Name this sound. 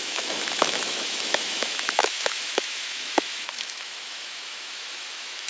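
rain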